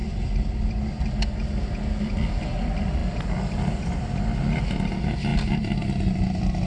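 Steady low rumble of a vehicle engine running, its pitch wavering slightly.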